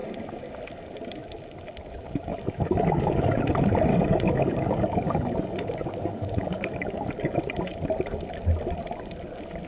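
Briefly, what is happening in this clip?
Muffled underwater sound of water moving around a GoPro camera held beneath the surface.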